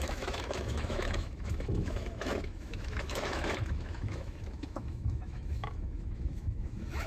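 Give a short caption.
Steady low rumble of a passenger train running, heard from inside a sleeping-car compartment.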